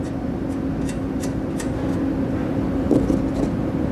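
Steady low mechanical hum of a shop machine or fan, with a few light metallic clicks as exhaust bolts and a flange gasket are handled.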